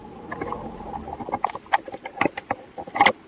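A lino-cutting gouge carving lines into a soft lino block: quiet scraping as the blade is pushed through, then a run of sharp clicks and ticks as it digs in and flicks out of the cuts, the loudest about two and a half seconds in.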